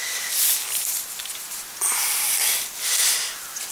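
Fabric of a Granite Gear Lutsen 55 backpack's roll-top closure rustling and swishing in a few swells as it is rolled down tight by hand.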